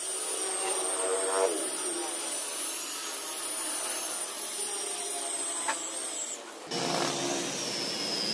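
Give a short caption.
Electric rotary car polisher running with a steady high whine, its pitch wavering as the foam pad is worked over the car's painted door panel.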